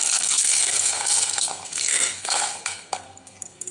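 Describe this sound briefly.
Dry instant noodles being crushed by hand into small pieces in a stainless steel bowl: irregular crackling and crunching as the brittle noodles break and scatter against the steel.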